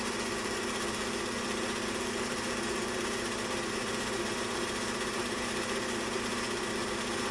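Film projector running: a steady mechanical whir with a fast, even clatter underneath.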